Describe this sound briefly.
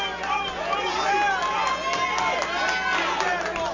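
Boxing crowd at ringside: many voices talking and calling out over one another.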